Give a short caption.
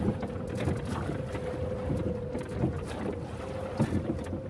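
A rowing cutter under way on a river: water noise and wind on the microphone, with irregular knocks and splashes from the oars, over a steady hum.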